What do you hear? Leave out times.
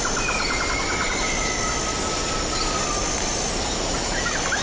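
Forest ambience: a high insect buzz pulsing evenly.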